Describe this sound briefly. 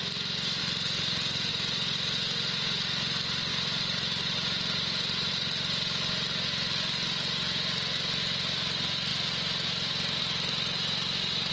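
The 6 HP Tecumseh H-60 single-cylinder engine of a 1967 Wheel Horse Lawn Ranger tractor running steadily, driving a 32-inch snowthrower through about three inches of snow.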